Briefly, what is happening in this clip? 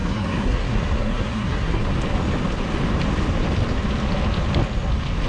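Wind buffeting an action camera's microphone while cycling: a loud, steady low rumble with a few faint clicks.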